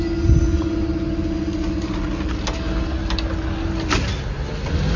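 Level crossing barrier rising: its drive motor hums on one steady tone, then stops with a sharp clunk about four seconds in as the boom reaches upright. A low road-traffic rumble builds near the end.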